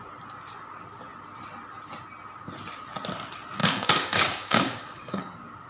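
Handling noise from cardboard box flaps and paper wrapping as a wrapped potted plant is lifted and turned, with a quick run of crackling and knocking about halfway through.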